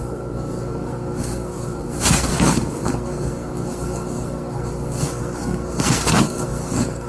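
Steady low machine hum, with two short bursts of clattering knocks, about a third of the way in and about three quarters through.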